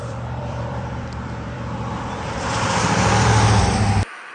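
An engine running with a steady low hum, growing louder toward the end, then cut off suddenly about four seconds in.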